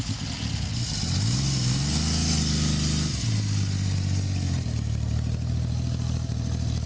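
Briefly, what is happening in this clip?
A three-cylinder four-stroke motorcycle engine idling and being blipped.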